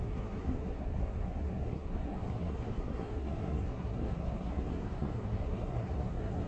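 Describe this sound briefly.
Scania R580's V8 diesel engine running steadily while the loaded truck drives, heard inside the cab with heavy tyre and road rumble. A few brief hisses break through.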